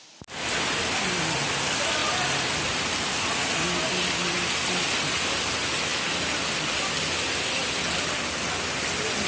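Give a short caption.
Heavy rain pouring down.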